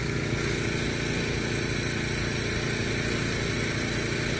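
Small engine running steadily at one constant speed.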